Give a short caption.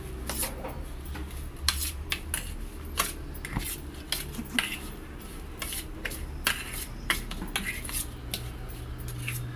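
Metal spoon stirring grated coconut in a stainless steel plate: quiet, irregular clinks and scrapes as the spoon knocks against the plate while the filling is mixed.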